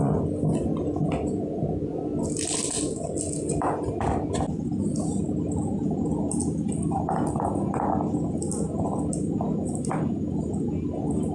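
Scattered small clicks and soft crackles of a pomegranate being pulled apart by hand, its seeds dropping into a plastic container, over a steady low hum.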